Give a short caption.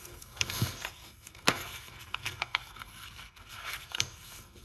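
A sheet of paper being folded and creased by hand: irregular rustling and crinkling, with sharp crisp snaps as fingers press and run along the folds.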